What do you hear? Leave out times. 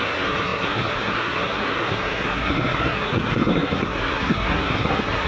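Ocean surf breaking and washing ashore, with wind buffeting the microphone as an uneven low rumble.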